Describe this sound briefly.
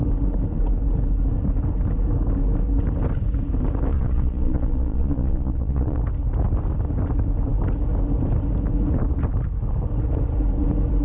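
Wind rushing over the microphone of a handlebar-mounted camera on a road bike at riding speed, with a steady hum of tyres on asphalt.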